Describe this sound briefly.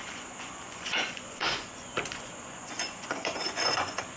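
Steel armor scales being laid and shifted on a metal workbench.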